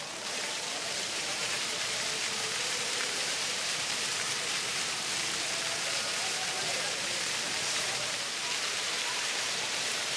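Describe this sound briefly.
Ground-level splash-pad fountain jets spraying and splattering onto wet pavement: a steady hiss of falling water, with faint voices of people around.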